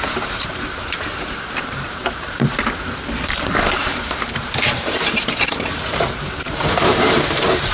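Handling noise from hands moving wiring and corrugated plastic conduit: scattered small clicks and rustles over faint hiss, with a sharper click about two seconds in and another a second later.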